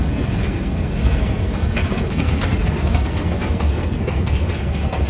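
Subway station escalator running: a steady low mechanical rumble with light scattered clicks, easing a little near the end.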